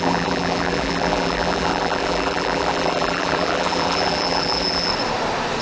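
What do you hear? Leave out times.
Steady, loud din of a busy station forecourt and bus station, traffic and vehicle noise echoing under the canopy.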